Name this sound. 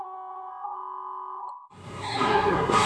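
train horn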